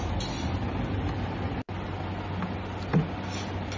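Steady low background hum and hiss of room tone, with a brief dropout about one and a half seconds in and one short, faint tap about three seconds in.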